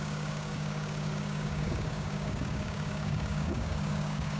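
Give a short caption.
Honda Integra Type R (DC2) B18C 1.8-litre DOHC VTEC four-cylinder engine idling steadily at an even, settled idle, heard close up from the open engine bay.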